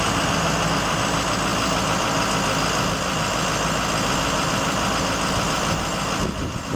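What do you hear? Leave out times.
The 2004 Ford F650's International VT365 6.0 L V8 turbo diesel idling steadily.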